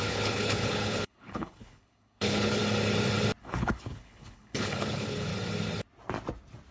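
Car horn sounding three long, steady blasts, each just over a second and evenly spaced, with shorter, quieter sounds between them.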